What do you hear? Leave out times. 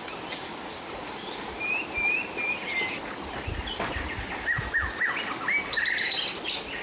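Wild birds chirping and calling over and over, in quick runs of short chirps and warbled phrases, over a steady hiss of trickling water.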